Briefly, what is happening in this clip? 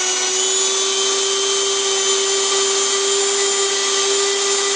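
Dremel rotary tool running at a steady speed with a felt buffing wheel, a steady high motor whine, as it buffs a small revolver action part to smooth it.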